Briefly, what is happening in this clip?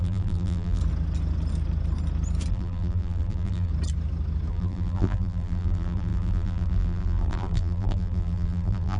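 A steady, even engine hum runs throughout.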